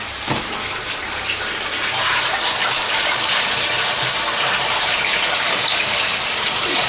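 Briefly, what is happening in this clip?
A shower running.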